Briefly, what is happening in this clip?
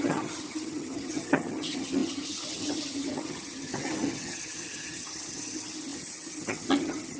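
Pneumatic aerosol-can case packer running.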